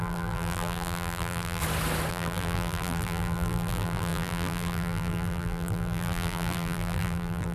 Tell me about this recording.
Western tip of Tommy Thompson Park. Zoom H4n with standard foam wind cover. Begins with sound of what appeared to be a dredging boat or something similar, leaving a harbour area off to the right. Later, a pleasure cruiser comes in from the left, towards the harbour. Eventually, wakes from the two boats can be heard breaking on the shore.